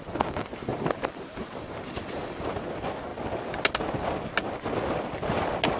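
Strong wind buffeting the camera microphone, a steady rumbling rush, with a few sharp clicks about three and a half and five and a half seconds in.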